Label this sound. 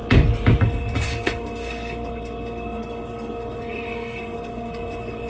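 food handling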